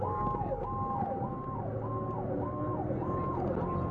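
Fire apparatus siren in a fast yelp, its pitch sweeping up and down about one and a half times a second, with a second siren tone slowly falling in pitch during the first second or so. The truck's engine runs underneath.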